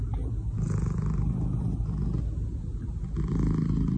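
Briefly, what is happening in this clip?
Domestic cat purring close to the microphone.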